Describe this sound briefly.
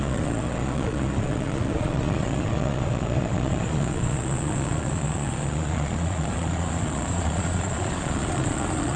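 FMWorld WD102PRO tracked rice combine harvester running steadily as it crawls through soft, muddy paddy ground. Its engine gives an even drone, with a high hiss that swells and fades above it.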